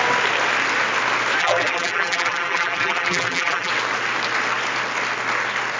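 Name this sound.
audience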